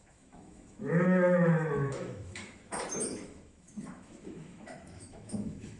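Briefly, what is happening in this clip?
Horned bull mooing.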